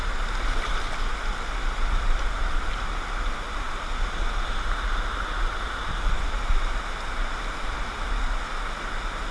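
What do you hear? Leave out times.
River rapids rushing around a kayak, a steady noise of moving water with a low rumble underneath.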